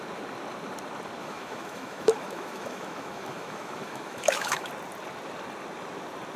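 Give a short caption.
Steady sound of running water at a shallow muddy pool, broken by about five short splashes as fish thrash at the surface.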